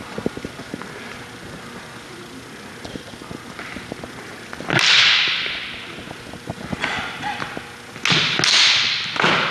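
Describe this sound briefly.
Longswords clashing in a few sharp strikes, each with a short ring, among shouts in a large hall.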